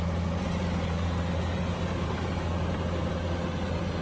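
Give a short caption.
Kubota combine harvester's diesel engine running steadily.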